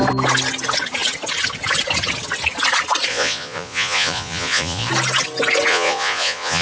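A hand sloshing and swishing a small toy through a tub of foamy soapy water, irregular splashing throughout.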